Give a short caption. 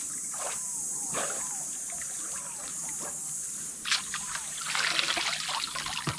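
Shallow river water trickling steadily, broken by irregular splashes and sloshes from people moving in the water.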